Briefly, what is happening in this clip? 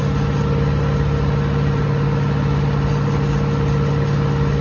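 Zetor 6045's four-cylinder diesel engine, heard from inside the cab, running at a steady speed while the tractor drives on the road.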